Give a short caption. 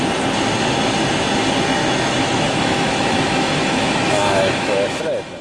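DMG Gildemeister Twin 65 CNC lathe running: a steady mechanical whir and hiss with several high, steady whines.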